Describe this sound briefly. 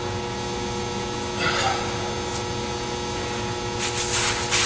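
Steady electrical hum.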